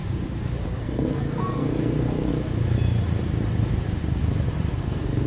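Steady low engine rumble of a motor vehicle running, with a brief faint high chirp about one and a half seconds in.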